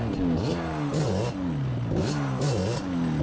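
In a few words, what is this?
ATV engine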